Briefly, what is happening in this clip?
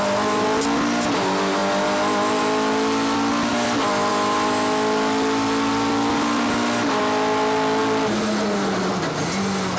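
Race car engine heard from inside the cockpit under racing load, climbing in pitch through the gears and dropping at each shift.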